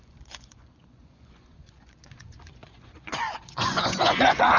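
A person coughing and gagging loudly on a mouthful of raw egg, starting about three seconds in after a few faint clicks.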